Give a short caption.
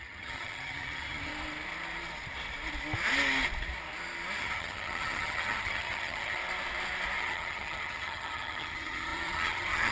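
Sport quad ATV engine running under a rider's throttle, its pitch rising and falling as it speeds up and slows along a rough track.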